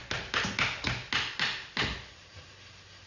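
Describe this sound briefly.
A crawling baby's hands slapping a bare hardwood floor.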